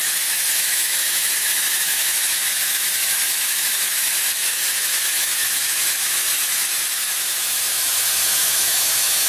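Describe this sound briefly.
Mori Seiki NT3200 multi-tasking CNC turning-milling center running, a loud steady hiss over a low hum.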